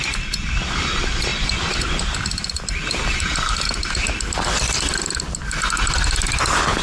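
Spinning reel being cranked during a retrieve, its gears turning with a dense run of fine clicks that breaks off briefly a little after halfway, then resumes.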